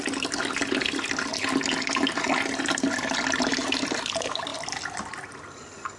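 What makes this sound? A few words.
pumped water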